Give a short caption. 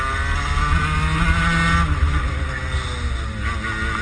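Racing kart's engine heard from on board, with revs climbing along the straights and dropping away into the corners, several times over.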